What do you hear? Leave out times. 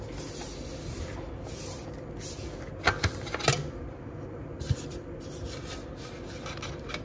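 Aluminium bottom case of a MacBook Air being handled and pressed down onto the laptop by hand: hands rubbing and sliding on the metal, with several sharp clicks as the case is pushed into place.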